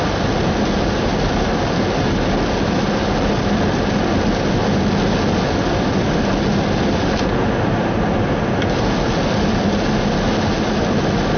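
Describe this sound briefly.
Inside a car driving a freeway in heavy rain: a loud, steady rush of rain on the roof and windshield and tyres hissing on wet pavement, over a low drone.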